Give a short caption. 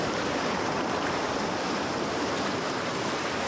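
Wind buffeting the microphone over open water.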